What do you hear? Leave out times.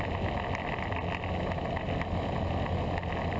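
Aircraft engine drone and airflow noise heard inside the cockpit on a landing approach.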